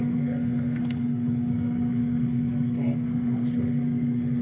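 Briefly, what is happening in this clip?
Countertop air fryer running.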